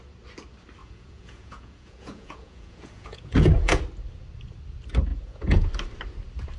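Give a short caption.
A closet door being opened.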